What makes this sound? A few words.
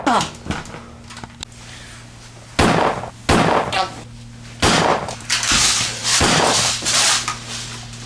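impacts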